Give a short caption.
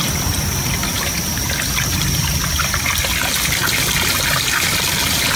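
Water from a garden hose trickling and pouring onto wet soil, with small splashes and patters as a raccoon paws in the stream.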